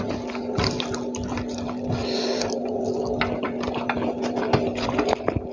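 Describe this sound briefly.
Wet chewing and lip-smacking from a person eating rice and fried food by hand.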